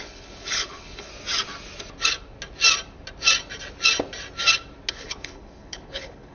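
Hand file rasping back and forth across the edge of a 4142 steel hot-cut chisel held in a vise, rounding over its half-round side. About a dozen strokes, coming faster toward the middle, roughly two a second, then lighter in the last couple of seconds.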